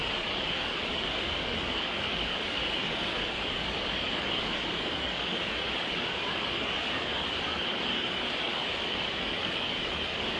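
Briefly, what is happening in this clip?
Steady rush of a mountain creek's whitewater rapids: an even, unbroken hiss of water over rocks.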